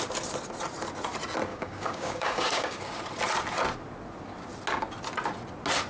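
Cardboard box and clear plastic blister tray being handled: irregular light clicks, taps and crinkles as the tray comes out of the box and is set down on the table.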